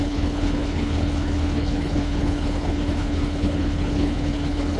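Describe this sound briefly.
2008 New Flyer C40LFR transit bus heard from inside the passenger cabin: a steady engine and drivetrain drone with a constant hum, unchanging in pitch and level.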